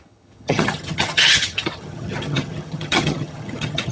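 Hands stretching and smoothing upholstery fabric over the back of a chair shell: irregular rustling and rubbing with scattered small knocks and scrapes, starting about a second in after near silence.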